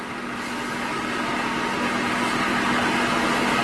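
A steady mechanical hum with one held low tone, growing slightly louder throughout.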